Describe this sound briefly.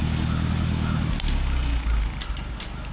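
Massey Ferguson 35 tractor engine running steadily as the tractor pushes snow with its front blade, with a few brief sharp sounds along the way.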